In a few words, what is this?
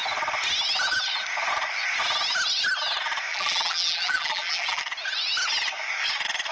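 duck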